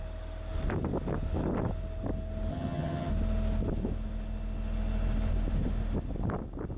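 Wind buffeting the microphone in irregular gusts over a steady low rumble and a faint steady hum.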